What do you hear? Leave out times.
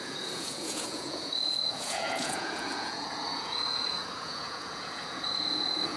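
Crickets chirring steadily in a high, continuous tone.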